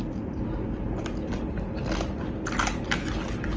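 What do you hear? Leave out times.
Crunching bites and chewing of deep-fried crispy pork, many short crackles close to the microphone, over a steady low hum.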